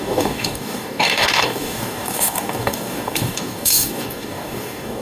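A spoon clinking and scraping against a stainless steel bowl as sliced cucumbers are tossed with salt. There is a short clatter about a second in, a few lighter clinks after it, and a sharp click a little before the end.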